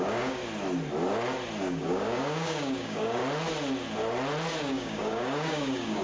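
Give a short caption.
Honda CB450 DX parallel-twin engine idling steadily.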